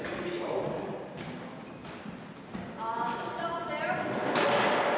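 Thuds of a gaelic football being passed and caught on a wooden sports-hall floor, echoing in the large hall, with players' voices calling out between them.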